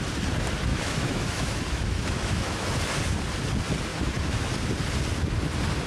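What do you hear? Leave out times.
Heavy wind buffeting the microphone over the rush of waves and water along the hulls of a catamaran under way in choppy sea. Steady throughout, with small gusts.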